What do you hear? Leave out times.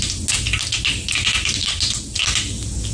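Mustard seeds sizzling and popping in hot sesame oil in a wok.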